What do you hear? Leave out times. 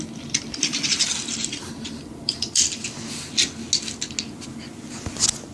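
Die-cast toy car handled on a marble ledge: sharp clicks as it is set down on the stone.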